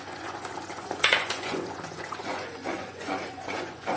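A wooden spoon stirring thick tomato-onion gravy in a clay pot, with irregular soft scrapes and knocks of the spoon against the pot; the strongest scrape comes about a second in.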